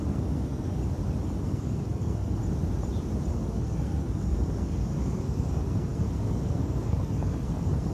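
Wind rumbling steadily on the microphone, with a faint high steady chirring of insects above it.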